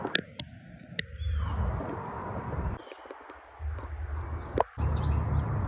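Birds chirping in runs of short falling notes, with a few sharp clicks and a low rumble underneath.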